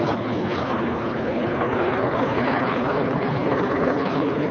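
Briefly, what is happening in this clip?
Radio-controlled Rafale model jet flying overhead. Its engine runs steadily and loudly, and the pitch sweeps slowly up and down as the jet passes and turns.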